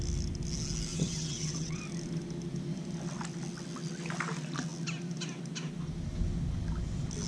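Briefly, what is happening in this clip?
Spinning reel being wound while a small largemouth bass splashes and fights on the line, with scattered ticks and squeaks.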